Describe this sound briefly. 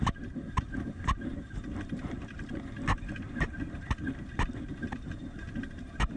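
Low rumbling handling noise and rustle of a rain-jacket sleeve against the camera, with irregular sharp clicks, while a Penn spinning reel is cranked to retrieve the line.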